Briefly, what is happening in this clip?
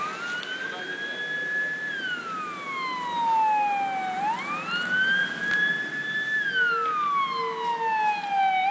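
Emergency vehicle siren in a slow wail. Each cycle rises quickly.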